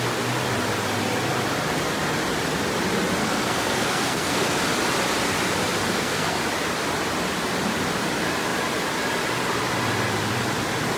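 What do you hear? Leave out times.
Steady rush of water pouring and swirling down a bowl water slide, a loud, even hiss with no breaks.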